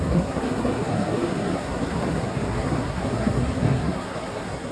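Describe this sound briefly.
Ocean surf breaking and washing up a sandy beach, a steady rushing that swells and eases with the waves, with wind buffeting the microphone.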